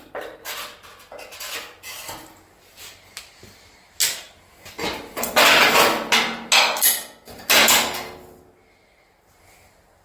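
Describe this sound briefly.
Steel repair panel being handled and worked at the bench: scattered scrapes, knocks and rattles of sheet metal.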